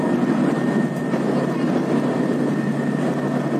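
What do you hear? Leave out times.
A boat's engine running steadily under way: a constant low drone with a thin steady high whine above it.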